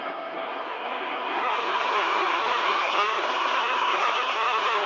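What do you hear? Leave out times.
Water overflowing and cascading down the stepped concrete spillway of a roller-compacted concrete dam.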